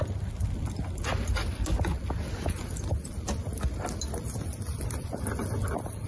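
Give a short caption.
Metal kebab skewers clicking and knocking against the rim of a steel charcoal grill as they are laid side by side over the coals.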